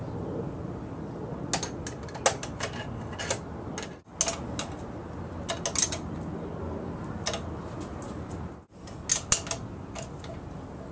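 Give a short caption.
Small metal parts and hand tools clicking and clinking irregularly, in short clusters, as hands fit a Holley 600 cfm four-barrel carburetor and its linkage on a small-block Ford V8.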